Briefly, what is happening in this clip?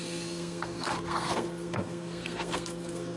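Kitchen knife cutting and trimming raw chicken on a plastic cutting board: scattered short knocks and scrapes of the blade on the board, over a steady low hum.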